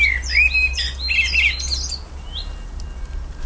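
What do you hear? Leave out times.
A songbird singing: a run of short, high, rising chirps.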